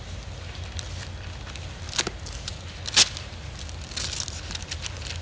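Bible pages rustling and being flipped as people look up a passage, with scattered crackles and two sharp clicks about two and three seconds in, over a low steady room rumble.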